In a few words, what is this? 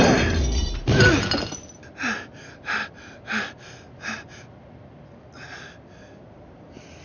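man gasping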